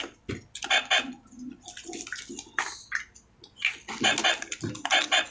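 Handling noise from a plastic toy cash register's handheld scanner: a string of short scuffs, rustles and light knocks as the scanner is moved around its holder.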